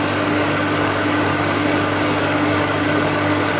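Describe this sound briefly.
Microwave oven running mid-cycle: a steady, unchanging hum at one pitch with a fan-like whir.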